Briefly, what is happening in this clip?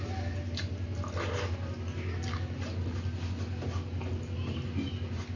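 Fingers mixing wet rice and sambar on a steel plate by hand: soft wet squelches and scattered small clicks of fingers against the metal, over a steady low hum.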